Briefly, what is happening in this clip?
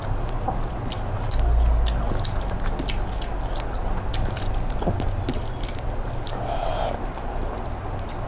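Close-miked chewing of chicken biryani, with many small wet clicks and smacks from the mouth.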